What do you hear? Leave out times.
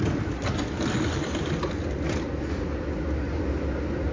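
Interior of a Series 4000 metro train standing at a station platform: a steady low hum and rumble from the car's equipment.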